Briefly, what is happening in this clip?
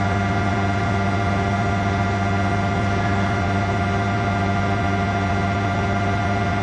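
Steady helicopter turbine and rotor drone inside the cabin, an even hum with several steady whining tones over it that do not change.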